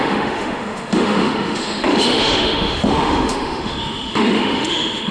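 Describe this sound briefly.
A tennis rally.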